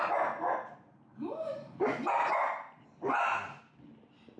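French bulldog barking, four or five short barks within about three and a half seconds, a couple rising in pitch at the start like yips.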